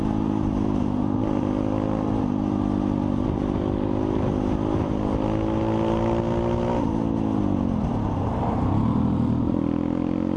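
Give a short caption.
Pit bike engine running under way on the road, close to the microphone.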